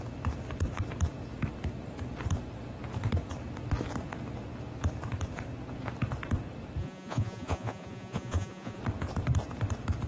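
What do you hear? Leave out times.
Typing on a smartphone's on-screen keyboard.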